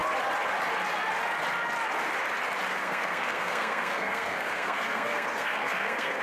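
Theatre audience applauding, a steady, dense clapping of many hands.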